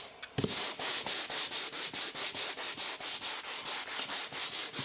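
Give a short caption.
Hand sanding pad with sandpaper rubbed back and forth over drywall (sheetrock) in rapid, even strokes, pausing briefly a few times.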